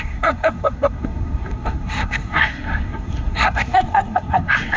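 Small dog yapping: a quick run of about five short yaps, a longer rising-and-falling yelp in the middle, then another rapid run of yaps near the end.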